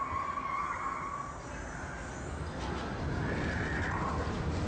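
Test Track ride car running at speed along its track: a steady low rumble that grows a little louder about three seconds in, with a tyre-squeal-like screech over the first second and a half.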